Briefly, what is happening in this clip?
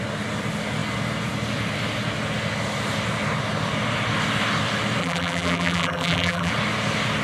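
Case IH Axial-Flow combine harvester and the tractor beside it running steadily as the combine cuts wheat and augers grain into the grain cart on the go. A steady engine hum sits under a broad rushing noise, growing gradually louder as the machines come closer.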